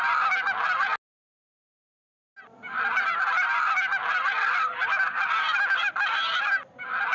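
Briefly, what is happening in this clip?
A flock of geese honking in a dense, continuous clamour.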